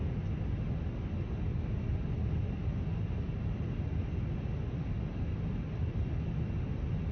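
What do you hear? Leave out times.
Steady low rumble and hiss inside an Airbus A320 cockpit as the airliner taxis on the apron.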